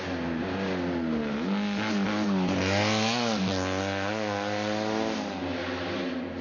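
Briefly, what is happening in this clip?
Small Fiat 500-type hill-climb racing car's engine revving hard up a climb, its pitch rising through each gear and dropping at each change.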